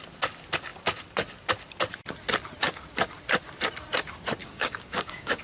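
Wooden pestle pounding fresh red chilies, garlic and salt in a wooden mortar into a spice paste: steady knocks about three times a second.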